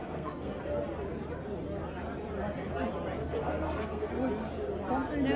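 Crowd chatter in a busy indoor hall: many people talking at once, with one nearer voice toward the end.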